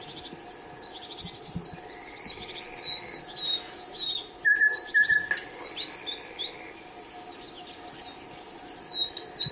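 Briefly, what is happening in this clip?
Several songbirds singing at once: many quick high chirps and whistled notes.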